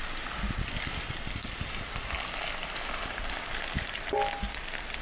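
Boiling water poured from a steel pot onto dry instant noodles in a bowl, hissing and crackling, with a campfire crackling alongside. About four and a half seconds in, a brief ringing note sounds once.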